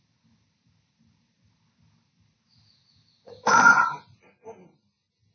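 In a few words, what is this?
human voice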